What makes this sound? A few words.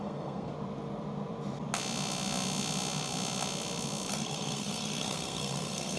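TIG welding arc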